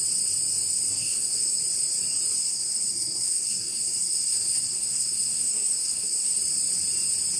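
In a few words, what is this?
insects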